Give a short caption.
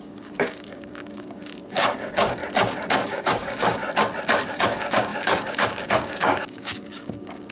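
Kitchen knife chopping scallions and onion on a wooden cutting board.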